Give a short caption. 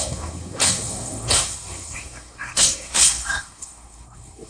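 Fireworks going off: a string of about eight sharp cracks and bangs at uneven intervals.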